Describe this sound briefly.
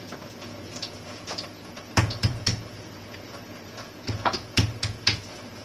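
Kitchen utensils knocking and clattering against a plate as puri dough is rolled out by hand.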